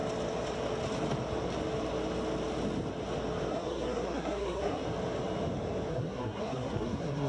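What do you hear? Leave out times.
Bobcat T450 compact track loader's 61 hp Doosan diesel engine running steadily at working speed as the machine raises its bucket and drives on its rubber tracks.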